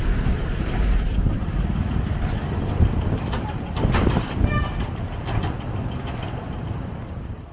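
Heavy trucks and other road traffic driving across a railway level crossing, diesel engines running with a steady low rumble and a few sharp knocks as they cross. A short vehicle horn honks about four and a half seconds in, and the sound fades out at the end.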